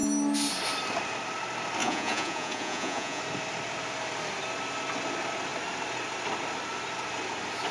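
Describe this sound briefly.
2021 Peterbilt 520 garbage truck with a New Way Sidewinder side-loader body approaching and growing louder.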